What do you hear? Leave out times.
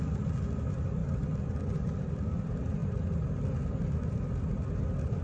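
Airbus A321 jet engines at takeoff thrust, heard inside the cabin.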